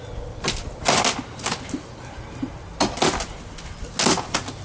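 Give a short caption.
Wooden pallet treehouse breaking apart as it is pulled down: single sharp cracks and knocks of the timber giving way.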